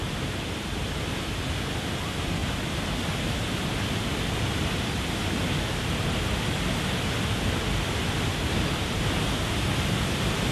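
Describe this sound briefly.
Waterfall pouring over a stone ledge into the pool below.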